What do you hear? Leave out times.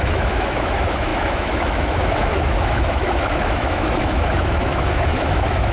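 Shallow, rocky river flowing steadily over stones, with water splashing and sloshing around a man crouched in the current. A low, uneven rumble runs underneath.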